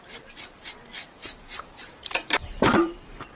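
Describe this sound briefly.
A knife blade scraping the rind of a slab of pork belly over a basin of water, in many short repeated strokes, with water sloshing and dripping as the rind is cleaned.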